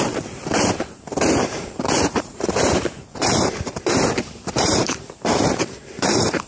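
Footsteps crunching on hard-packed snow, a steady walking pace of about one and a half steps a second.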